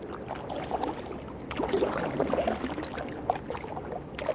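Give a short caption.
Double-bladed paddles of a two-person folding kayak dipping and pulling close by.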